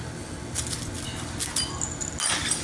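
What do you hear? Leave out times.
Light metallic clinks and ticks from a cat playing with a wand toy on a hardwood floor.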